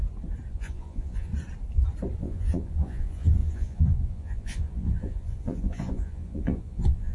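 Two Chihuahua puppies playing and scuffling on carpet: irregular scratching and patter of small paws with bumps and rustles of plush and rope toys, and one louder knock about three-quarters of the way through.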